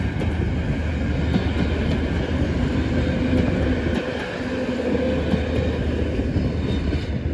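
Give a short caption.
Red POLREGIO electric multiple unit approaching and passing on the electrified line.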